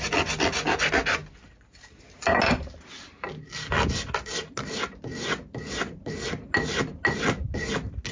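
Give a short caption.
Edge of a plastic pickguard being hand-sanded against a half-round wooden block wrapped with sandpaper, to shape the curved edge.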